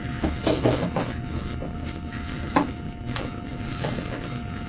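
A handful of light metallic clicks and taps over quiet room tone, the sharpest about two seconds in. They come from a helping-hands clamp's jointed arms and clips being repositioned and small hand tools being handled.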